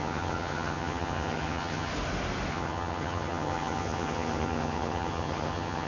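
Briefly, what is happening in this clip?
Police sirens in city traffic.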